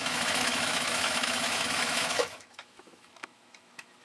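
1948 Husqvarna Viking Model 8 sewing machine running fast on its 1.5 amp motor, stitching through a thick layer of cowhide leather with a rapid, even needle beat and no sign of labouring. It stops suddenly about two and a half seconds in.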